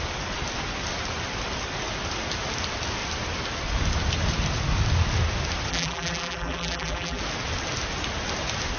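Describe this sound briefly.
Rain falling steadily.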